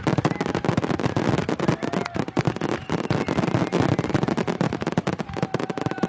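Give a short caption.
Fireworks display barrage: many shells bursting at once in a dense, continuous crackling and banging.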